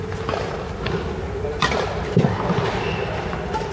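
Badminton rally: a sharp crack of a racket striking the shuttlecock a little under two seconds in, then a heavier thud of a foot landing on the court floor, over a steady hum.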